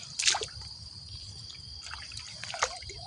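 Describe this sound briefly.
Water sloshing and a few short, sharp splashes as a fish caught on a set hook line thrashes at the surface while the line is pulled in.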